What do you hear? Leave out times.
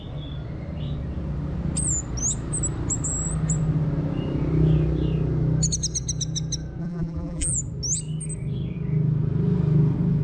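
Orange-headed thrush singing.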